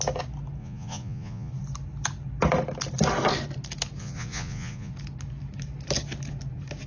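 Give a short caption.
Kapton tape being handled, torn and pressed down over thin LED wires, giving scattered small clicks and crinkles.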